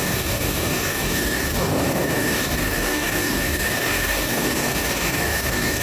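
Moriseiki MS-850 three-phase lathe running, its headstock gearing driving the spinning four-jaw chuck with a steady mechanical running noise. There is a brief louder swell about one and a half seconds in.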